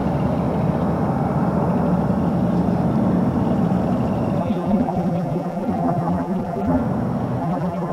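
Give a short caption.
Steady outdoor background rumble.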